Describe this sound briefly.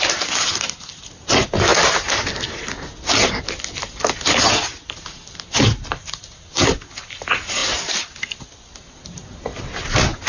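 Glossy slime being squished and stretched by hand, making irregular sticky clicks, pops and crackles.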